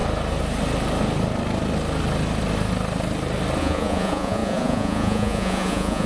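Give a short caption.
Airbus H145 twin-turbine helicopter hovering low and close: the steady, loud noise of its engines, main rotor and shrouded Fenestron tail rotor.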